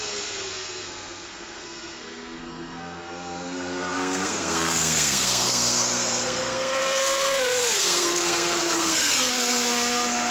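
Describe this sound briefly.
A string of sport motorcycles passing at racing speed, their engines revving high. The pitch of each rises, steps and falls as it goes by, and the bikes overlap.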